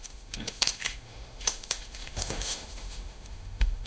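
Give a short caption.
Used paper waxing strips crinkling and rustling as they are handled and cut with scissors, in irregular sharp crackles and snips.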